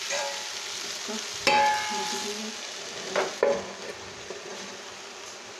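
Cluster-bean sabzi sizzling steadily on low heat in a steel kadai, with several ringing clinks and clangs of steel on steel, the loudest about one and a half seconds in, as a steel plate is set over the kadai as a lid.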